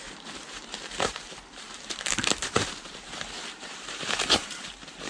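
Packaging being crinkled and rustled by hand as a parcel is unwrapped, in irregular bursts of crackling.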